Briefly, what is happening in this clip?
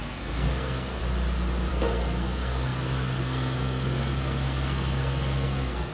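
2019 Ram 1500 Classic pickup's engine running low and steady as the truck creeps forward up onto plastic drive-on ramps.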